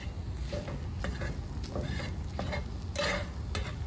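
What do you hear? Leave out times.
Eggs, onions and red peppers frying in a cast-iron skillet, sizzling while a metal spatula stirs and scrapes them.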